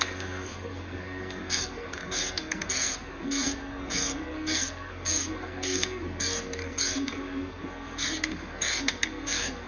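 Rust-Oleum 2X aerosol spray paint can spraying in short pulses. More than a dozen quick hisses come from about one and a half seconds in, roughly two a second, with a brief pause shortly before the end.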